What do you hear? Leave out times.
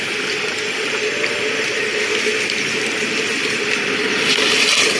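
Steady forest background.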